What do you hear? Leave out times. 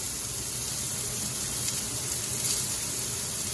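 Chopped onions and bell peppers frying in oil on a hot flat-top griddle: a steady sizzle, with scattered scrapes as a spatula stirs them.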